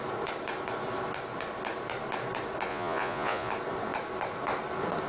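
Chalk tapping and scraping on a chalkboard during handwriting: a quick, uneven run of sharp taps, about three or four a second, as each stroke strikes the board.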